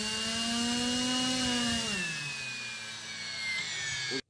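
Hubsan H501c drone motor spinning its propeller: a steady whine that rises slightly, drops in pitch a little past two seconds in, then cuts off suddenly near the end. The motor is operating properly.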